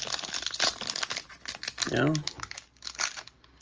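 Donruss basketball card pack's shiny wrapper being torn open and crinkled in the hands: a dense crackling for about two seconds, then a few more crinkles about three seconds in.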